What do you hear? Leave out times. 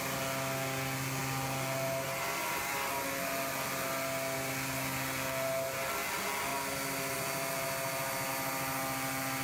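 CNC flatbed cutter running as its knife head cuts a cork gasket sheet: a steady machine hum and hiss.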